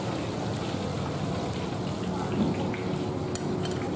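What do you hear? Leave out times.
Steady rushing noise of a wok of frothing liquid bubbling hard over a gas burner.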